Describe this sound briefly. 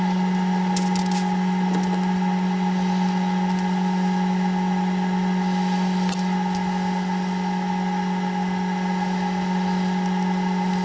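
Steady low hum of an egg incubator's running fan, with a few faint clicks scattered through it.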